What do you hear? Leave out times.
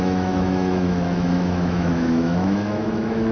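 Sea-Doo GTI jet ski engine running under way, a steady droning hum. Its pitch rises and falls a couple of times as the throttle is worked.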